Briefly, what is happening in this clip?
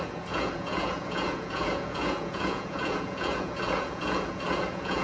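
Innofood V88 stand mixer running, its beater creaming butter and icing sugar in the steel bowl.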